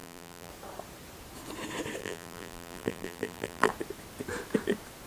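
Camera handling noise: faint rustling starting about one and a half seconds in, then a quick run of small clicks and knocks as the camera is handled close up.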